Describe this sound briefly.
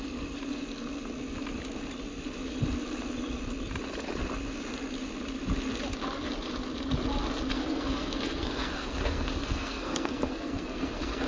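Mountain bike being ridden.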